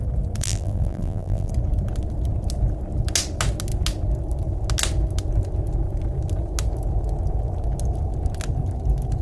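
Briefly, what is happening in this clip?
Wood fire crackling in a wood stove, with irregular sharp pops, a few of them louder, over a steady low rumble of blizzard wind.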